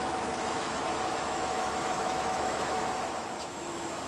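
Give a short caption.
Ikarus 256 coach cruising at road speed, heard from inside, its Rába rear axle howling with a steady multi-tone whine over the engine and road noise.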